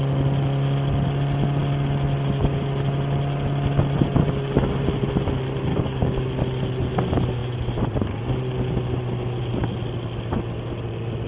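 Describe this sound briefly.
Inline-four sport motorcycle engine running at steady, nearly constant revs while riding.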